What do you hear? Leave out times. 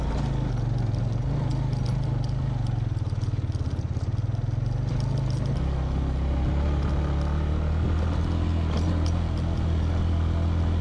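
Motorcycle engine running steadily while riding along a rough gravel and dirt track.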